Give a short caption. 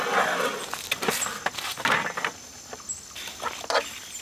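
Clicks, clatter and light metallic rattling of a folding camp gas stove and its hinged metal windscreen being unfolded and set down on a metal camp table, with rustling of gear in between.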